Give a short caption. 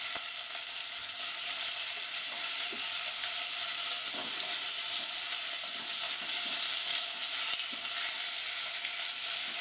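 Sliced pork sizzling and frying in hot oil in a nonstick pot while it is stirred with wooden chopsticks.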